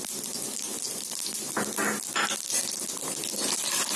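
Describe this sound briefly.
Split chana dal and urad dal frying in hot oil in an iron wok: a steady sizzle full of small, rapid crackling pops.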